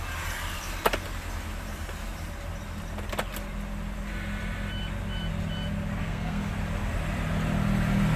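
MAN truck diesel engine idling, heard from inside the cab: a steady low rhythmic hum that slowly grows louder. Two sharp clicks come about one second and three seconds in.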